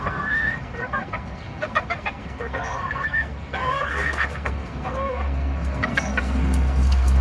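Serama bantam chickens clucking, with a scatter of short calls throughout. A low rumble grows louder near the end.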